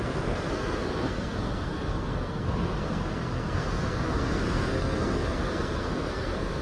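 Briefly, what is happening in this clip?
Sea surf washing in against a rocky shore, a steady rushing noise, with wind buffeting the microphone.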